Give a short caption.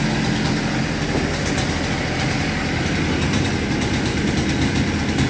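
Small air-cooled Nakajima 3 hp outboard motor running steadily at idle out of the water.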